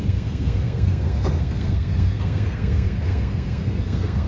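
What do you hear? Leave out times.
Freight train rolling past: a steady low rumble of cars on the rails.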